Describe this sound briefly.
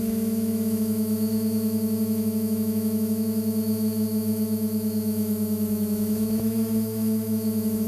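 DJI F550 hexacopter's electric motors and propellers droning with a steady buzzing hum, as picked up by the camera on the craft.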